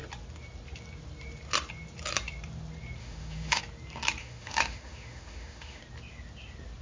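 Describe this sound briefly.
Doberman chewing chicken wings.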